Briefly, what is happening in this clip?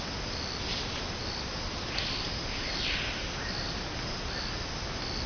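Rainforest insect chorus: a steady, high, pulsing trill over a loud even hiss. A few high whistles fall steeply in pitch, a couple of times.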